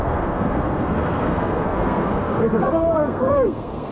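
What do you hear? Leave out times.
Rushing whitewater rapids as an inflatable raft runs through standing waves, a loud, steady roar of churning water and spray.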